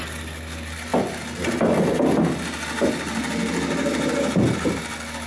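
Coin-operated pool table's battery-driven ball-release motor running steadily with a constant hum as it tilts the ball tray, with pool balls knocking and rolling several times over the middle seconds.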